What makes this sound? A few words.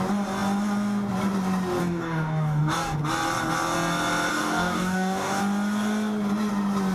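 rally car engine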